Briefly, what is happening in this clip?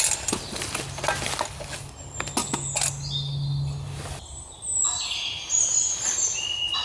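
Woodland songbirds singing and calling at dusk: a busy mix of short high chirps and warbles that runs through.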